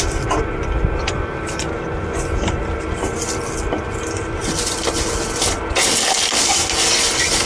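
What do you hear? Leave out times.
Low steady hum of a wintered honey bee cluster inside a wooden hive.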